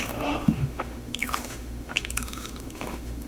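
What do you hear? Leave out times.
Close-miked chewing of soft Choco Pie dipped in whipped cream: irregular wet smacks and clicks of the mouth and lips, a few much louder than the rest, over a steady low hum.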